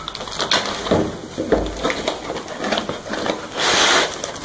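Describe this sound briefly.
Cardboard packaging being opened and handled: box flaps and an inner cardboard tray scraping and rustling, with plastic wrapping crinkling, in irregular bursts.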